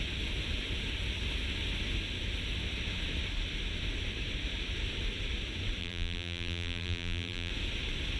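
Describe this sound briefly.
Steady rush of wind over the microphone of a camera riding on a moving motorbike, with heavy low buffeting and road noise underneath.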